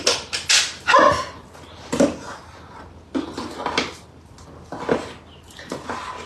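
A string of short, irregular scrapes and knocks: a metal scoop digging whisked egg whites out of a stainless steel mixer bowl and releasing them onto a plate.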